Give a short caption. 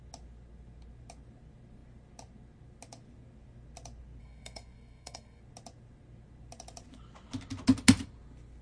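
Clicking at a computer keyboard and mouse.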